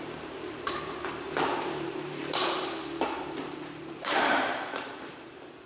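Badminton rally: rackets striking a shuttlecock back and forth, about five sharp hits spread a second or so apart, with a couple of lighter taps between them, each hit ringing briefly.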